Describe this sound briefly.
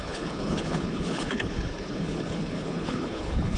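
Wind buffeting the microphone: a steady low rushing noise, with a few sharp clicks.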